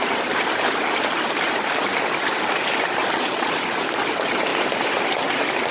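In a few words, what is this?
applause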